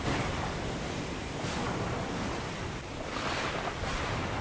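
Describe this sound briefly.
Tornado wind rushing loudly over the microphone, a steady noise that surges in gusts several times.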